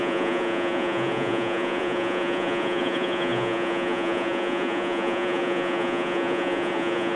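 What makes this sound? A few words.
lion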